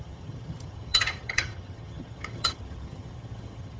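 A few faint, sharp metallic clicks and clinks of hand tools, a tensioner tool and a short 17 mm wrench, working the timing belt tensioner on a VW ABA 2.0 engine. They come in small clusters about a second in and again a little later.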